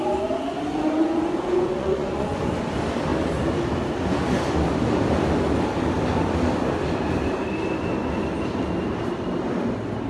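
Jubilee line tube train (1996 Stock) pulling out of the platform: its traction motors whine, rising in pitch over the first couple of seconds, then the train's running noise swells and slowly fades as it goes into the tunnel.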